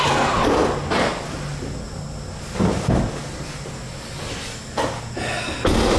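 Tesla Model 3 driver's door being opened, then shut with a thud about five and a half seconds in.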